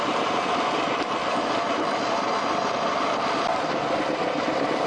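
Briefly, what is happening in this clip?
Vibratory plate compactor running steadily, its engine and shaking steel plate rattling over stone paving slabs.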